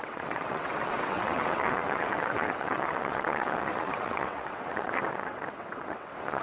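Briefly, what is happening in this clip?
Wind rushing and buffeting over a microphone mounted on the outside of a moving car, mixed with the car's road noise.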